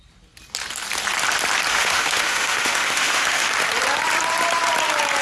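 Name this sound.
applause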